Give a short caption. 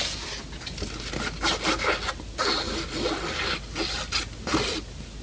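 Construction paper handled at close range: a sheet rustling and scraping as it is turned over and glued.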